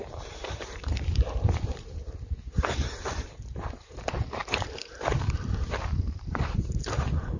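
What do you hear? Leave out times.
Footsteps of a hiker walking down a steep slope of loose gravel and scree: irregular steps with a steady low rumble underneath.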